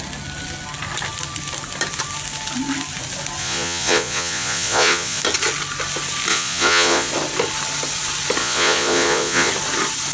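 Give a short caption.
Fried rice sizzling in a stainless-steel wok while a metal spatula stir-fries it.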